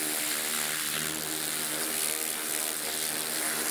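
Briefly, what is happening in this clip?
Pressure washer running: its pump's steady hum under the loud hiss of the water jet spraying a rubber van floor mat caked with grease and old expanding foam.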